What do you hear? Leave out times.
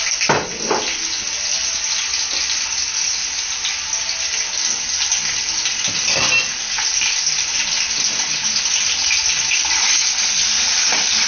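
Diced pork sizzling steadily as it fries in hot oil in a skillet.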